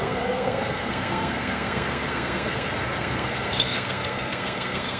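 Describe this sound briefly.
Electric saw motor spinning up.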